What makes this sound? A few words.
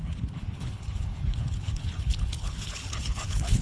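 footsteps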